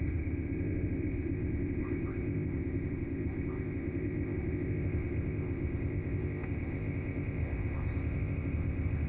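Steady drone of a Boeing 737-800 in flight, heard inside the cabin beside the wing: the CFM56 jet engines' low rumble with several steady humming tones.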